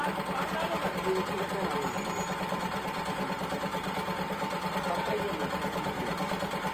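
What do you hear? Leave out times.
Grain cutting machine (mush cutter) running steadily under load while processing grain.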